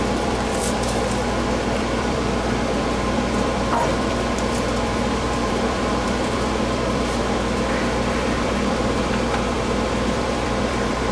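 Steady room hum with a layer of hiss, like a fan or other equipment running, with one faint click about three and a half seconds in.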